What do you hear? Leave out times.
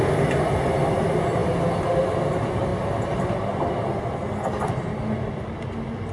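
ScotRail electric multiple unit drawing away from the platform.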